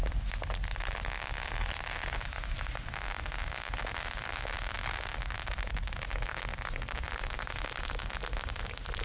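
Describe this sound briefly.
Molten salt poured from a crucible onto a raw sweet potato and damp soil, sizzling and crackling steadily as it hits.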